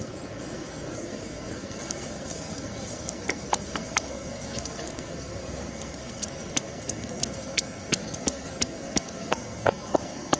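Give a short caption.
Pestle pounding dried red chillies and salt in a wooden mortar: a few scattered knocks.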